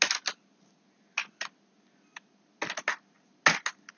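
Computer keyboard being typed on: short, irregular clusters of key clicks with pauses between them.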